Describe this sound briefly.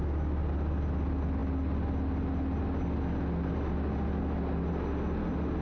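Tanker ship's engine-room machinery running: a steady, loud, deep hum with constant machine noise over it.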